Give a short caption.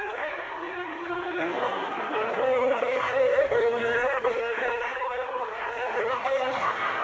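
Several 1993 Formula One cars' engines at high revs, their notes overlapping and climbing in pitch as they accelerate.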